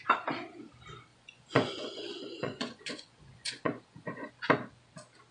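A series of faint, sharp plastic clicks and snaps from a plastic pry tool being worked between a phone's plastic frame and its LCD screen, with a scraping rasp lasting about a second near the two-second mark.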